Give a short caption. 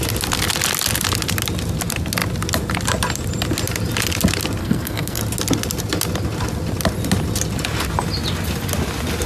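Wood fire crackling in a camping wood stove, with irregular small pops and snaps.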